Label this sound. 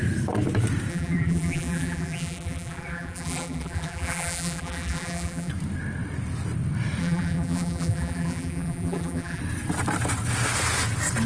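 ambience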